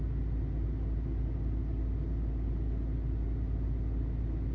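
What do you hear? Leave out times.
2015 Kenworth T680's Paccar MX-13 inline-six diesel running steadily during a parked forced DPF regeneration: an even, low rumble with a steady hum.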